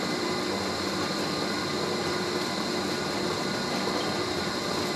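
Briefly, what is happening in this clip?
Delta bench drill press running steadily, center-drilling a hole in a piece of brass, with a constant motor whine.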